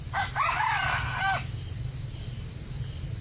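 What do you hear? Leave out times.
Red junglefowl rooster crowing.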